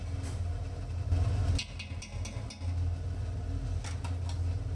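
Steady low mechanical hum, like a running motor, with a few short sharp clicks about two seconds in and again about four seconds in.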